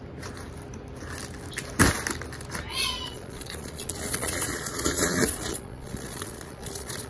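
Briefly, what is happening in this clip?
Rustling and crinkling of packing paper and plastic wrap being handled and pulled out of a cardboard box.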